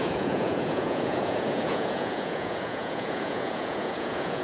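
Small sea waves breaking and washing over a pebble shore: a steady rush of surf.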